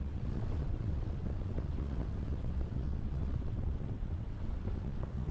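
Steady low rumble of a moving car: tyre and road noise with wind buffeting the camera's microphone.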